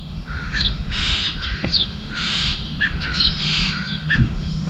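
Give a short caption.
Small birds chirping and calling, faint, in short repeated chirps and trills over a quiet outdoor background.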